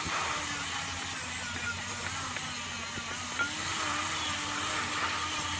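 Electric angle grinder with a disc attachment running steadily against a flat steel plate, sanding its surface: a continuous hissing rasp over the motor's hum, which wavers slightly as the pressure changes.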